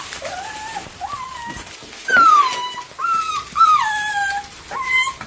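Several Vizsla puppies, about six weeks old, whining: a string of high whines, many sliding down in pitch, faint at first and louder from about two seconds in.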